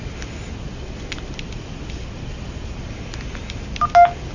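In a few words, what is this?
phone keypad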